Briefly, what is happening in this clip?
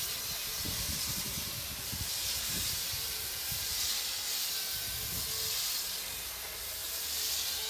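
Angle grinder with an abrasive disc grinding old epoxy paint off a wooden boat hull down to bare wood. It runs as a loud, steady hiss that starts suddenly.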